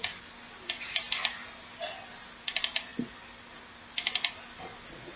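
Computer keyboard and mouse clicks: three quick bursts of about four keystrokes each, with a few single clicks between, over a faint steady hum.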